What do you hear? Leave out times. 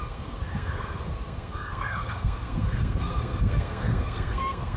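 Geese honking off and on, many short calls overlapping.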